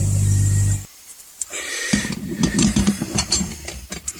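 Low bench-grinder motor hum for about a second, then quiet handling of the nail puller's steel parts: faint small clicks and knocks of metal on metal, with one sharper click near the end.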